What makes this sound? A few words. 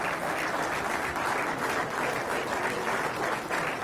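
audience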